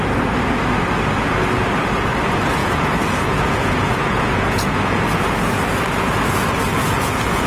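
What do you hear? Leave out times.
Steady rushing cabin noise of an Airbus A320 in flight, engines and airflow droning evenly.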